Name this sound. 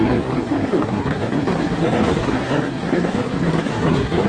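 wind noise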